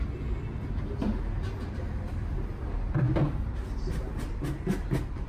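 Steady low hum with scattered light clicks and knocks of dishes being handled, and one louder knock about three seconds in.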